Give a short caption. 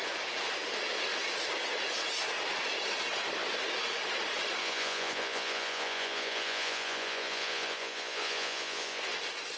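Freight train of loaded-style coal hopper cars rolling past at close range: a steady rolling rumble of steel wheels on rail, broken by repeated clacks as the wheel sets pass.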